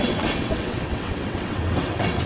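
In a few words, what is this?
train wheels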